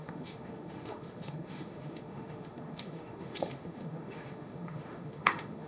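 A person chewing a mouthful of yakisoba noodles, with many small wet clicks and smacks of the mouth, and one sharper click about five seconds in.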